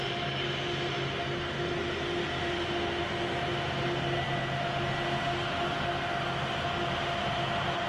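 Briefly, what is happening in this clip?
The four PS-90A-76 turbofans of an Ilyushin Il-76TD-90VD cargo jet running at taxi power: a steady jet rumble with several held whining tones.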